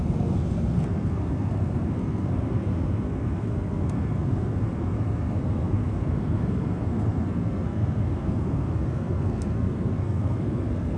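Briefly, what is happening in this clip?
Boeing 777-300ER jet aircraft noise, a loud, steady, even rush weighted to the low end.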